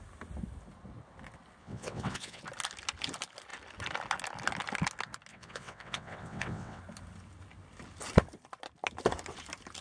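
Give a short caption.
Car tyre rolling slowly over plastic-capped drink cartons and plastic cups of fruit jelly, crushing them: crackling and crunching plastic, with several sharp loud cracks as they burst.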